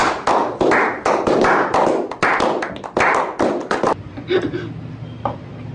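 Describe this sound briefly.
A small group of men clapping: a slow clap of single claps that speeds up into fast, continuous clapping.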